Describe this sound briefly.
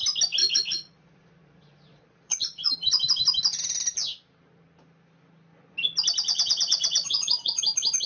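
Domestic canary singing.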